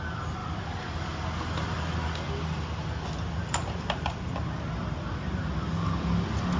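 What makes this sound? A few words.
background noise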